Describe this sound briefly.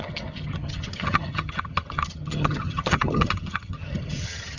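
A trial bike clattering as it is ridden over pavement: irregular knocks and clicks from its chain, frame and tyres, with a few short squeaks, over a low rumble of wind on the microphone.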